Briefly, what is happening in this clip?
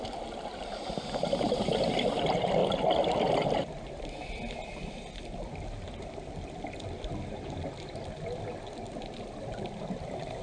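Muffled underwater noise picked up through a camera housing.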